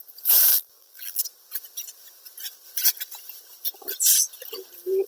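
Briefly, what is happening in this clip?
Clear plastic wrap crinkling and crackling as a hand presses and rubs it down over wet ink on paper.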